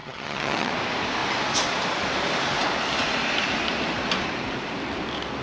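Steady city street traffic noise at a busy intersection, with a box truck passing and a few faint, brief high squeaks.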